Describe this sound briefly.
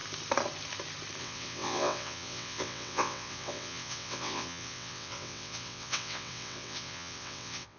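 Sliced onions, curry leaves and mustard seeds sizzling in hot oil in a pan while a spatula stirs and scrapes them, with irregular scraping strokes over a steady sizzle.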